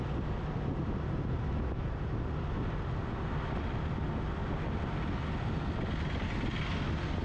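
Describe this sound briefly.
Car driving on a highway: a steady low rumble of engine and tyre noise.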